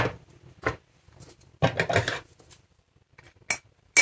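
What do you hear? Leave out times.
Glass storage jars with bamboo lids and small wooden spoons being handled and set down on a plastic tiered rack.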